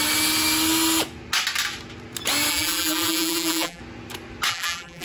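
Cordless drill-driver with a 7 mm socket bit running twice, about a second and a half each time, backing screws out of a small-engine lawnmower carburetor to open it up, with sharp clicks of the bit and screws in between.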